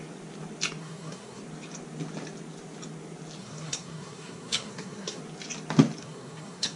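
Scattered small cracks and clicks of king crab leg shell being broken open and picked apart by hand, with one louder knock about six seconds in, over a faint steady hum.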